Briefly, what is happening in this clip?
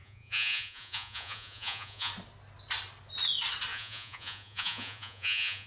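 Caged cucak kombo, a small honeyeater, singing.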